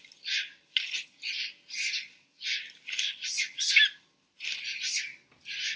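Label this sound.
animal call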